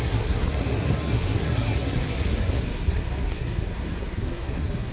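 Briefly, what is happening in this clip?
Wind buffeting the microphone with a steady low rumble, over surf breaking and washing up a sandy beach.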